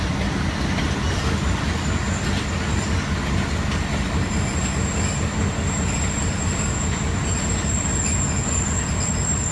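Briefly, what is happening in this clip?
GE U20 diesel-electric locomotive pulling a passenger train out of the station, its diesel engine running steadily under power with a deep hum, as the coaches roll past on the rails.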